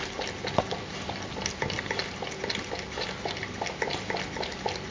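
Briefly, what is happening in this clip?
A cat lapping water from a round floor vase: faint, rapid wet licks of the tongue at the water's surface.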